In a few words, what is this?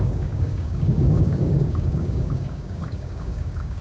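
thunder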